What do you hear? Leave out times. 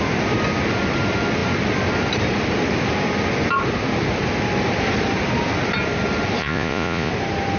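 Steady rushing of river water.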